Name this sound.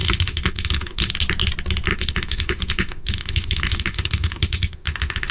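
mechanical keyboard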